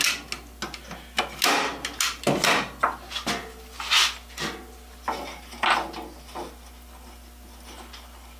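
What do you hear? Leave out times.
Irregular clicks, taps and rattles of a steel wire rack and metal pieces being handled and set into a plastic-lined wooden tank.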